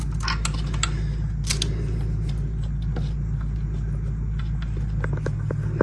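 Cables being pushed and pulled through a hole in an e-bike's metal frame: scattered small clicks, scrapes and rustles over a steady low hum.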